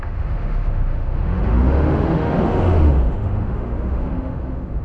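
A motor vehicle passing close by, its engine noise swelling to a peak about two to three seconds in as the engine pitch rises and falls, then fading.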